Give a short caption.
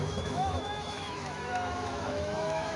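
Car engine revving in repeated surges as it is driven hard on a dirt track.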